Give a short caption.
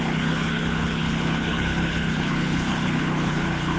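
A vehicle's engine running steadily while driving, with a constant hum and road noise.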